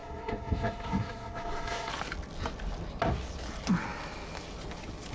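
Crinkling and rustling of a silver foil pouch being unwrapped by hand, with scattered small clicks and one sharp click about three seconds in.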